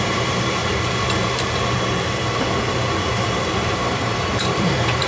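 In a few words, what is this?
oil burner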